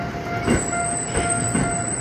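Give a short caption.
Tokyo Metro Ginza Line 1000-series train rolling slowly over a level crossing, its wheels clacking over the rail joints.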